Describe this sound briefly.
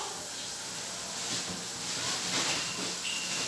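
Steady hissing noise.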